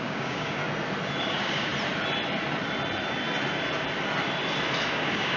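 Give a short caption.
Jet engine noise from an Airbus A350-900's Rolls-Royce Trent XWB turbofans: a steady rush that grows gradually louder.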